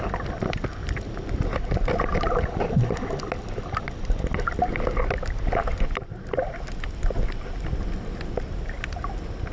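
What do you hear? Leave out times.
Underwater sound picked up by a camera held below the surface as a snorkeler swims: a watery wash with many scattered sharp clicks and crackles.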